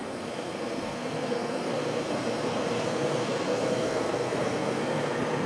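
Red DB electric locomotive hauling Intercity coaches moving past, its blowers and motors giving a steady rushing noise with a hum under it, while the coaches roll by behind it. The noise grows louder over the first couple of seconds.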